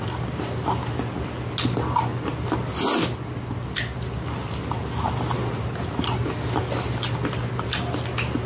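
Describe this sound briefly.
Close-up eating: chewing and mouth sounds.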